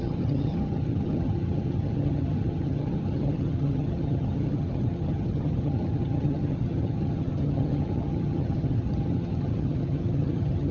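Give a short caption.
Steady cabin noise of an Airbus A320neo in its climb: a loud, even rumble of the engines and rushing air, with a faint steady whine above it.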